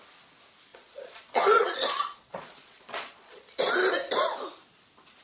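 A man coughing in two loud fits about two seconds apart.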